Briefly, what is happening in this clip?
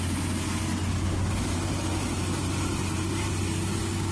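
Diesel engine of a loaded Hino 500 tandem-axle dump truck, a steady low drone with tyre noise as the truck drives past close by.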